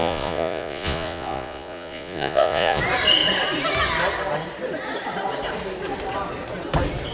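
Badminton play in a large sports hall: a few sharp racket-on-shuttlecock hits and footfalls on the wooden court floor, the loudest about two seconds in and near the end, echoing in the hall, with players' voices in the background.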